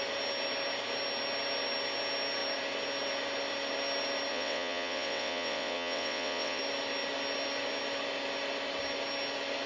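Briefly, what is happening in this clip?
SoundAsleep Dream Series air mattress's built-in electric pump running steadily in deflate mode, drawing the air out as the mattress collapses. It is a constant rush of air with a steady high whine over it.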